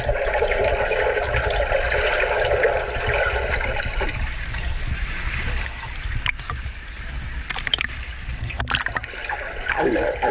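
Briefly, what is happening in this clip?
Muffled underwater sound of a swimming pool picked up by a submerged camera: a steady low rumble and hum of water, with swimmers' bubbling and tail kicks.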